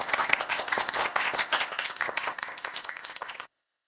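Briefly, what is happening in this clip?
Applause.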